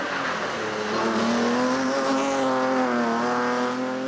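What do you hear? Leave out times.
BMW E30 hillclimb race car with a 3-litre engine run hard. The revs climb and drop sharply with each gear change as the car passes close and pulls away, over several runs.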